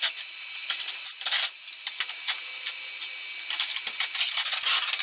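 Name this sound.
arc welder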